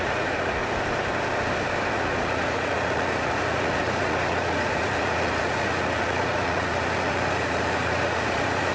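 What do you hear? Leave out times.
Diesel engines of KiHa 183 series railcars running with a steady low drone, under a steady hiss of heavy rain for most of the stretch.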